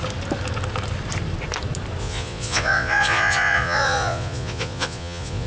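A rooster crows once, for about a second and a half, starting about two and a half seconds in. Underneath are scattered ticks and a light sizzle from sliced root frying in a wok of hot oil.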